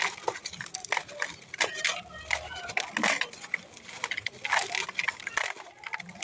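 Dry sand-cement chunks crumbling in bare hands: irregular gritty crunches and crackles as lumps snap apart and the grit falls into a bowl.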